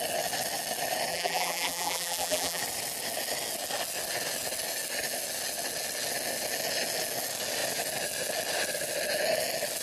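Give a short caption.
Stick-welding arc of a 6010 electrode running a root pass on 2-inch schedule 160 pipe: a steady, unbroken crackle and hiss.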